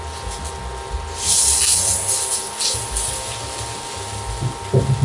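Spatula stirring and scraping food around a frying pan, with the hiss of frying; the strokes come in uneven bursts, the loudest about one and a half seconds in.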